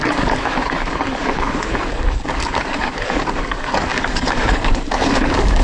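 Cannondale Scalpel mountain bike rolling over a rough, rocky trail: tyres crunching on loose stones, with many sharp clicks and rattles from the bike. A low rumble builds near the end.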